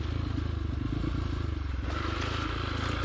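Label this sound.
motorcycle engine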